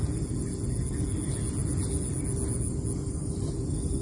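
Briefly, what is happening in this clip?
Evening pond-side ambience.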